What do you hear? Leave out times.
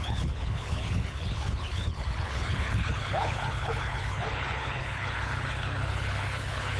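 A dog giving short high yips and whines over uneven low rumbling.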